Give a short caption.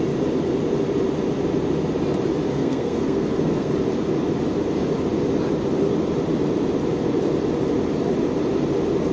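Steady cabin drone of an Airbus A320-family jet airliner in the climb after take-off: even engine and airflow noise, deep and unbroken, with no change in level.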